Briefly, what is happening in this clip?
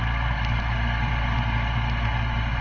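Coleman CT200U mini bike's 196cc single-cylinder engine running steadily while ridden.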